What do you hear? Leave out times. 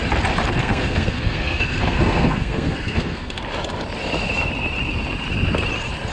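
Propain Tyee mountain bike riding down a dirt singletrack: tyres rolling with frequent knocks and rattles from the bike over the trail surface, under heavy wind rumble on the camera microphone. A thin high whine comes and goes throughout.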